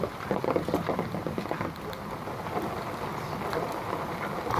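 Footsteps on a wet paved path in steady rain, with a run of step sounds over the first two seconds and an even patter of rain throughout. A single sharp tap sounds near the end.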